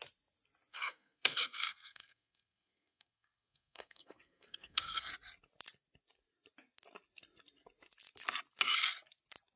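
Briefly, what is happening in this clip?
A metal spoon scraping and clinking on a dinner plate in short, scattered bursts, with eating sounds between them.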